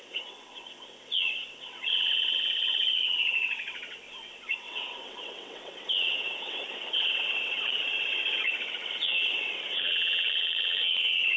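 Woodland kingfisher calling three times, each call a sharp high note followed by a long, slightly descending trill.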